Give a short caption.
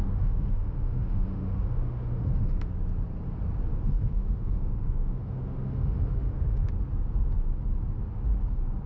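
Inside the cabin of a 2020 Honda Pilot with its 3.5-litre V6 on the highway: a steady low rumble of tyres and road with the engine's hum, as the car slows gradually.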